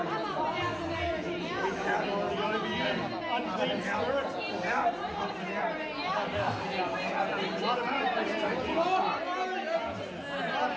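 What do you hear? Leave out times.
Several men's voices talking over one another at once, a continuous jumble of overlapping speech in a large room.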